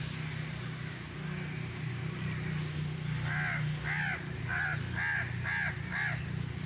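Donkey braying: about three and a half seconds in, a run of six harsh calls about half a second apart, loudest in the middle of the run.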